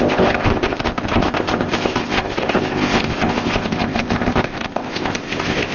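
Large hailstones pelting the car's roof and windshield, a dense, irregular clatter of hard hits, heard from inside the car. Some of the hail may be golf-ball-sized.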